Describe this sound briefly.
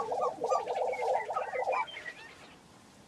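Male lesser prairie-chicken giving its display call on the lek.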